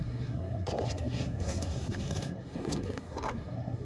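A steady low engine hum, fading out after about two and a half seconds, with scattered knocks and clatter. The loudest is a single knock about a second in.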